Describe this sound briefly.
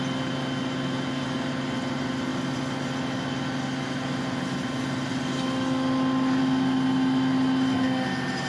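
A 1989 Amada HA-500 horizontal bandsaw running with a steady mechanical hum.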